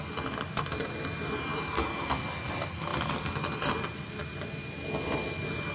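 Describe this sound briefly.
Henry cordless vacuum cleaner running steadily through its crevice tool, a constant rush of air with a thin high motor whine over it. Scattered clicks and rattles as foil confetti is sucked up the tube.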